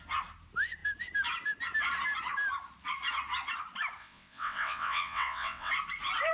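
Several chihuahuas yapping and barking over one another in aggression at a newcomer dog, with a long high whine about half a second in and a brief lull near the middle.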